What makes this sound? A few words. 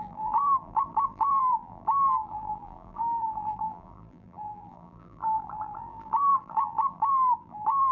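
zebra dove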